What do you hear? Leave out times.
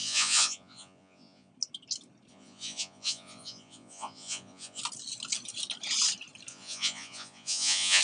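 Close-miked mukbang eating sounds: a person chewing fast food.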